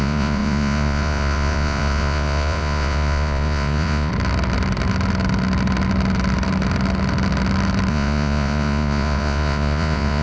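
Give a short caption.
Engine and road noise from aboard a vehicle cruising at a steady speed, the engine note holding steady with only small shifts in pitch.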